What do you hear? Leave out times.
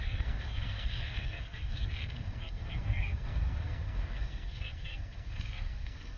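Wind buffeting the microphone of a camera mounted on a moving rowing shell: a steady low rumble.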